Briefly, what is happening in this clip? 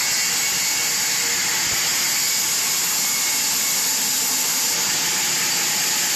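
Large vertical sawmill bandsaw, driven by an electric motor, running and cutting a thick wooden slab as it is fed through the blade: a steady loud high-pitched hissing rasp without a break.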